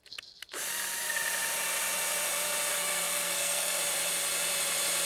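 Cordless drill with a twist bit boring a pilot hole for a hanger bolt into a maple leg. The motor starts about half a second in and runs at a steady speed.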